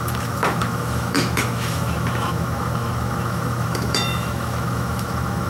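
A few sharp clicks as a frosted toaster pastry is broken and its pieces knock against a ceramic plate; the last click, about four seconds in, leaves a brief ring from the plate. A steady low hum underneath.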